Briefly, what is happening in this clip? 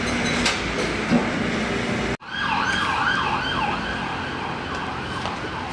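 A siren yelping.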